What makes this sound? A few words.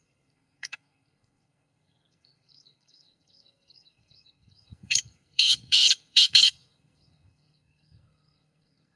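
black francolin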